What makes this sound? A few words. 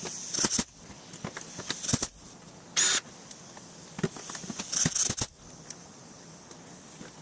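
rivet gun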